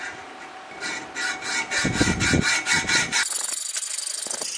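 Hacksaw cutting through a metal pipe clamped in a vice, with quick back-and-forth rasping strokes that grow louder about half a second in. Near the end the sawing gives way abruptly to a steady high hiss.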